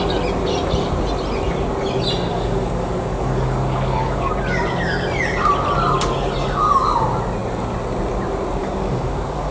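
Birds chirping and calling in short, quickly falling notes between about three and a half and six and a half seconds in, over a steady background of noise with a low hum.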